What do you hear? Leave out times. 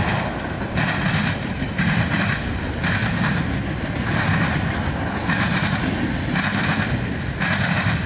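Freight cars of a CSX train rolling past at close range: a steady rumble of steel wheels on rail with a regular clickety-clack beat.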